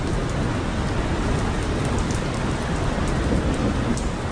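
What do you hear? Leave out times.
Heavy rain pouring steadily, with thunder rumbling under it.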